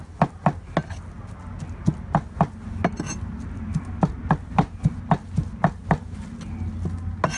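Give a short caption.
Cleaver chopping raw pork into mince on a wooden chopping board.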